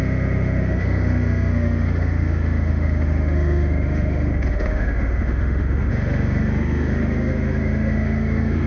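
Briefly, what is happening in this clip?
Ducati Scrambler 1100 Tribute Pro's L-twin engine on the move, pulling up through the gears: the pitch climbs and drops at each of about three shifts.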